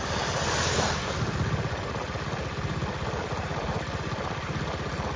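Steady low rumble of a vehicle engine with wind buffeting the microphone as the vehicle moves. A brief rush of hiss comes about half a second in.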